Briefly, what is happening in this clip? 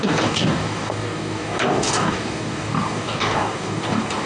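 Scattered light clicks and knocks at the pig's feeder, as the man handles the feeder box and the pig feeds at it, at irregular spacing with a faint steady hum underneath.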